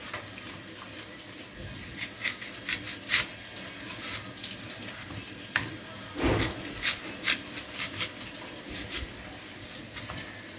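Kitchen knife slicing through a raw red onion: a run of faint, irregular crisp cuts and small taps, with one louder knock about six and a half seconds in.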